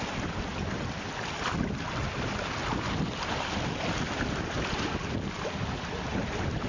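Strong wind buffeting the microphone in a steady, gusty rumble, with choppy lake water washing against a rocky shore.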